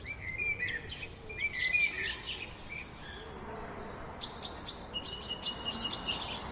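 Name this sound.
songbird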